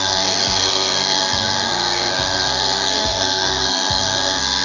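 AC TIG welding arc on oil-soaked cast aluminum, a steady electric buzz as filler wire is fed into the puddle.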